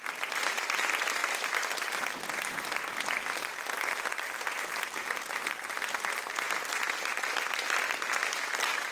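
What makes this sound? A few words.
audience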